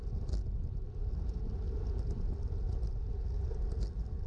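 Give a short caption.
Wind rushing over an action camera's microphone and road bike tyres humming on asphalt at about 25 mph, a steady loud rumble. A few sharp clicks fall here and there.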